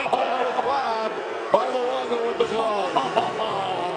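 The end of a steady whistle tone in the first moment, at the stoppage after a save. After it come indistinct voices over the noise of a hockey arena crowd.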